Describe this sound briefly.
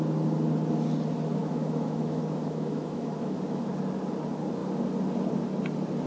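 A steady, low engine-like hum holding one constant pitch.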